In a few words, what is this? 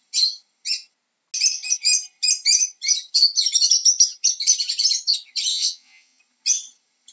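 lovebird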